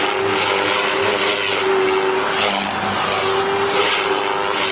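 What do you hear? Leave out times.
Devil 380 electric radio-controlled helicopter flying aerobatics.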